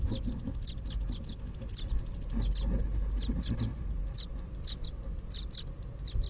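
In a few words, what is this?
nestling birds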